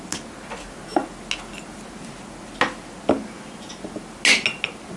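Light clicks and taps of a plastic acrylic paint bottle being handled and squeezed over a ceramic saucer, a few scattered ones, with a louder sharp click about four and a half seconds in.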